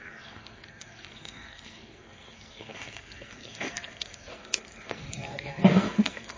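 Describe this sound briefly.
Small birds calling in a quiet outdoor setting.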